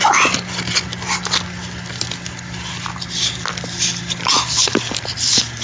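A small hand shovel scraping and scooping loose, gritty soil, with crunching scrapes at irregular moments, the loudest just after the start and again about four to four and a half seconds in.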